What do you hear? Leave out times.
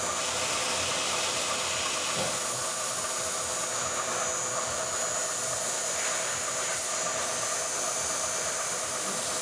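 Injection molding machine running through a molding cycle.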